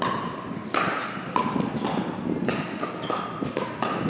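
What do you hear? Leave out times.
Pickleball rally: paddles and court bounces striking the hollow plastic ball in a quick exchange.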